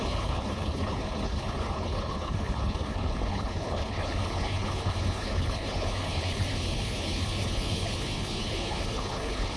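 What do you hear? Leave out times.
Car wash equipment running: a steady rushing noise over a low rumble.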